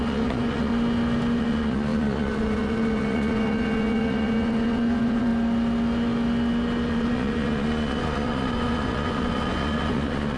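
Onboard sound of a Ford Fiesta R5 rally car's turbocharged four-cylinder engine pulling hard at near-constant high revs. The revs drop briefly near the end and then pick up again.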